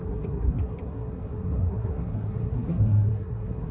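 Steady low road rumble and engine hum inside the cabin of a kei car driving at speed, with a few light ticks in the first second.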